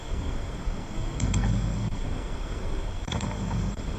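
Computer mouse clicking in two quick clusters, about one and a half seconds in and again about three and a half seconds in, over a faint low hum.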